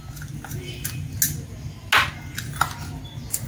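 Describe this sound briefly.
Small metal clicks and taps of a Suzuki F6A carburetor's parts being handled by hand at the diaphragm cover.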